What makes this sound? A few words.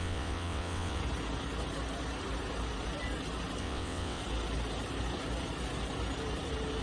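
vehicle engine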